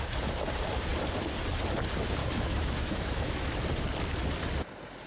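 A Mercedes Sprinter van's front tyre ploughing through a muddy puddle, water spraying and churning in a steady loud rush. The rush drops suddenly to a quieter level about four and a half seconds in.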